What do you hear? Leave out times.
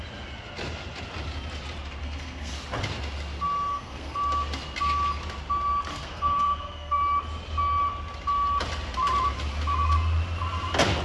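Autocar automated side-loader garbage truck running: a steady deep diesel rumble with a whine that rises and falls as the engine revs, and scattered knocks.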